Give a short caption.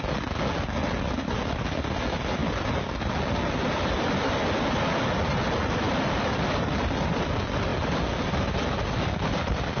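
Temple fireworks going off in a dense, continuous barrage of crackles and bangs, loud throughout.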